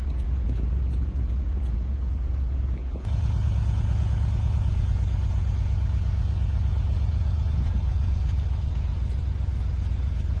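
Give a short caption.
Low, steady rumble of a slow-moving vehicle's engine and tyres.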